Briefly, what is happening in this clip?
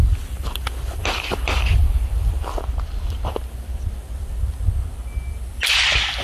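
Gunshots: a string of sharp, unevenly spaced cracks of varying loudness.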